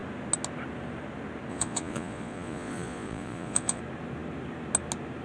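Computer mouse clicking through pictures: four quick clicks, each a press-and-release pair, spaced a second or so apart, over quiet room tone.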